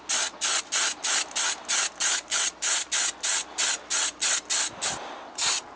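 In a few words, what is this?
spray paint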